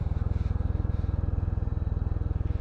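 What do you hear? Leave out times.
Royal Enfield Hunter 350's single-cylinder engine running steadily as the motorcycle rides along.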